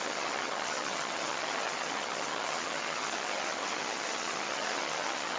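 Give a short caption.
Chaudière River falls in high water: a steady, loud rush of heavy water pouring over the falls.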